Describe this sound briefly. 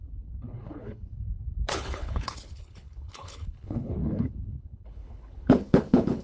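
Glass jars of coloured powder smashing on paving tiles with a sharp crash of breaking glass.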